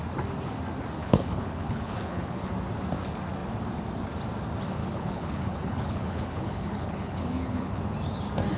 Rue de Flodorp, Bruxelles, Belgique - Children playing football
Des enfants jouent au foot.